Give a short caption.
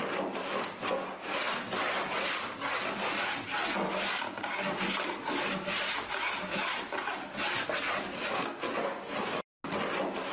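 Hand block plane shaving a cedar-strip kayak hull in quick, repeated strokes, knocking down the high ridges between the strips to fair the hull.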